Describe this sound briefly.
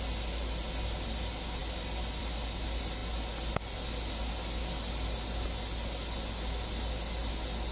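Steady hiss over a low rumble inside the small restroom of a Long Island Rail Road M7 railcar: the car's own running and ventilation noise.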